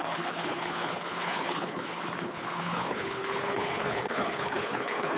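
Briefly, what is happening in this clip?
Kubota M6040SU tractor's diesel engine running steadily under load while it works a muddy paddy field with its disc plough.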